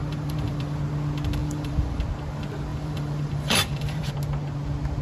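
Chef's knife cutting into a raw, peeled butternut squash on a plastic cutting board: faint creaks and small clicks as the blade works through the hard flesh, with one sharp knock a little under three and a half seconds in. A steady low hum runs underneath.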